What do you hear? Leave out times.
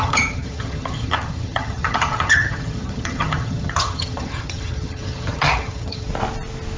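Small screws being driven by hand with a screwdriver into a laptop optical-bay hard-drive caddy: faint scattered clicks and scrapes of metal and plastic parts.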